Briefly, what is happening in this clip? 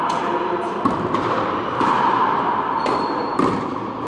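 Frontenis rally: the small rubber ball smacking off strung racquets and the frontón wall again and again, each hit echoing through the large indoor hall. Short high squeaks of shoes on the court floor come between hits.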